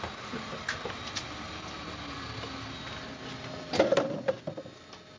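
Mini Cooper S engine running at idle. About four seconds in comes a short cluster of loud knocks and clatter, and the low engine sound then drops away.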